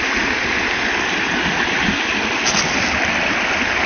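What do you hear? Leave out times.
A small rocky stream babbling steadily as shallow water runs over stones and small riffles.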